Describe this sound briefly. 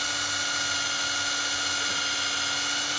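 Cordless drill running at a steady high speed, its bit boring a pilot hole into a maple trunk for a sap tap.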